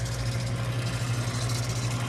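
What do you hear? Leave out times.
KitchenAid 8-quart commercial stand mixer running on low speed, its paddle beater turning flour into creamed cookie batter, a steady motor hum.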